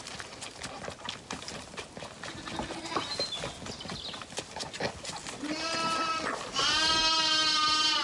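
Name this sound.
lamb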